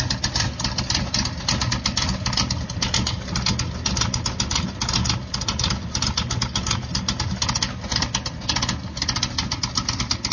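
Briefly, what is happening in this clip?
1973 Corvette's 454 big-block V8 idling through chrome side pipes, a loud, steady exhaust rumble.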